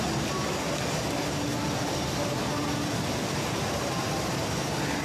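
Crowded indoor shopping-mall ambience: a steady wash of crowd murmur and ventilation noise, with faint snatches of distant voices.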